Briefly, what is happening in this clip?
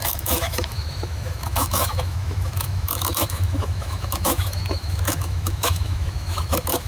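LT Wright Bushcrafter HC carbon-steel knife shaving long curls down a wooden stick.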